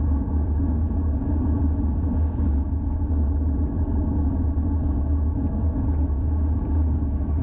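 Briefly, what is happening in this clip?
Steady rumble of wind and road noise on an action camera mounted on a moving road bike, with no letup.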